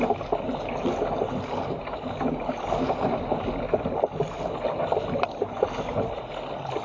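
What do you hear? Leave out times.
Water rushing and splashing along the hull of a Stealth 457 fishing ski as it is paddled at speed through open-sea chop, with the paddle blades splashing in and out on each stroke.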